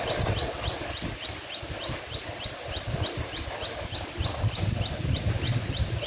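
A small bird's high, falling chirp, repeated steadily about three times a second, faint against a low rumble of wind on the microphone.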